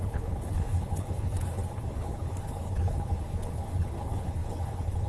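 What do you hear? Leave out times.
Bicycle rolling along a paved trail, heard from a camera on the bike: a steady rumble of tyres and wind on the microphone with a faint steady hum.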